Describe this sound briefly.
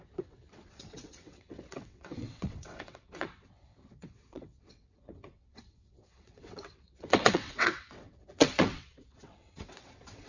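Plastic trim clips popping loose and the door card of a 2005 Peugeot 407 knocking and creaking as it is levered off the door with a plastic trim tool.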